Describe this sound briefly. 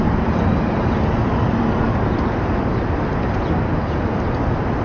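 Steady city street ambience: a low, even rumble of traffic, with no distinct events standing out.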